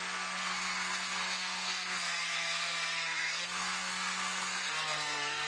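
Ryobi rotary tool running at high speed, its small cutoff disc cutting a slot into a wooden lure body. The steady whine drops in pitch as the disc bites into the wood, about one and a half seconds in and again about four and a half seconds in.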